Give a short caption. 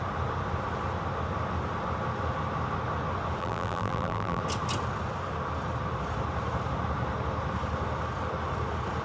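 Diesel shunting locomotive's engine running steadily at low power, heard from beside its engine hood, with a steady low rumble and a constant mid-pitched drone.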